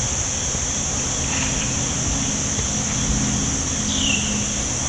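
Insects trilling in a steady, high-pitched chorus, with a short falling chirp about four seconds in.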